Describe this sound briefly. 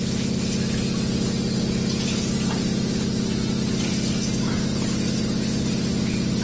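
Steady low mechanical hum made of several pitches with a fast, even pulse, with a few faint clicks as the metal hot sandwich maker is closed and its handles latched.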